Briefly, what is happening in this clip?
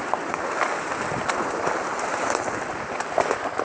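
Steady wind and movement noise rubbing on a body-worn camera microphone.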